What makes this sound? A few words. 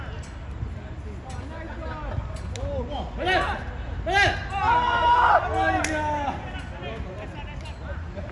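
voices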